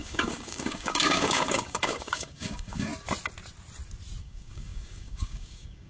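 Empty plastic soft-drink bottles rattling and clattering against each other and the aluminium pot as they are tipped out onto grass: a busy run of knocks lasting about three seconds, loudest near the middle, then softer handling sounds.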